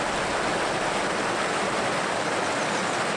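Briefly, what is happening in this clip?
Steady rush of brook water running into a pool.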